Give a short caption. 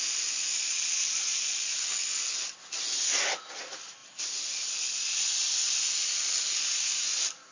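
Airbrush spraying paint with a steady high hiss, stopping briefly several times as the trigger is released and pressed again.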